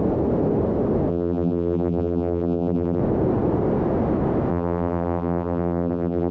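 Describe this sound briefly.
Strong wind buffeting the phone's microphone.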